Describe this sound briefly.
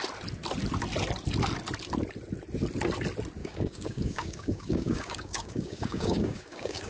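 Wind buffeting the microphone and small waves slapping against the wooden hull of a drifting outrigger canoe.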